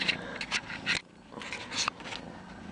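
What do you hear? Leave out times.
Kitten purring close to the microphone.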